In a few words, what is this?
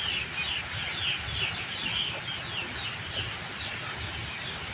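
chick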